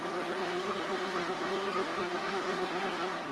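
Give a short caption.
Antec Kuhler 920 liquid cooler's two 120 mm radiator fans running at full power, very loud: a rush of air with a steady hum.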